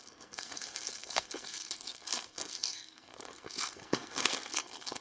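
Black plastic wrapping around a small box crinkling and rustling in the hands as it is pulled open, with irregular crackles and a few tearing sounds.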